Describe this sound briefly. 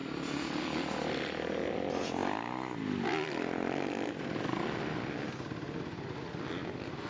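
Motocross dirt bike engine running on a dirt track, revving up and down repeatedly as the throttle opens and closes through the ride.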